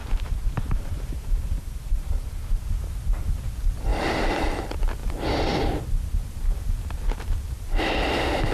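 A person breathing audibly while holding still with both arms raised to a ceiling fitting. A loud breath comes right at the start, then two pairs of in-and-out breaths, one pair around the middle and one near the end, over a low steady rumble.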